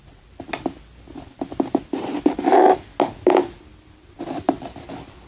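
Small plastic toy figures being handled and moved on a surface: irregular light clicks, knocks and short scrapes, with gaps of quiet between them.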